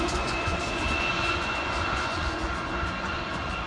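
Freight train moving away: the steady rumble of a rear diesel locomotive and its steel wheels on the rails, with a few thin, high whining tones and faint clicks over it.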